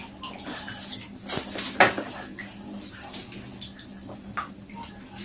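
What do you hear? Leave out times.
Rats swimming in shallow water crowded with floating plastic balls, making irregular small splashes and sloshes.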